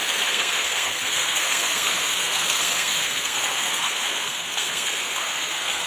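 Rain shower falling on a concrete rooftop: a steady, even hiss of drops.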